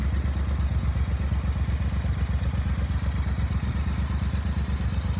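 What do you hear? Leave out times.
Triumph Thruxton R 1200's 1200 cc parallel-twin engine idling steadily, a deep even exhaust note with no revs.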